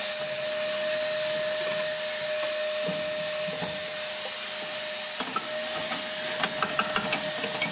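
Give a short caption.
Ribimex Cenerall 1000 W ash vacuum running steadily, a deafening motor noise with a high whine, while its metal nozzle sucks ash out of a pellet stove's burn pot. Scattered clicks and knocks come as the nozzle works against the metal.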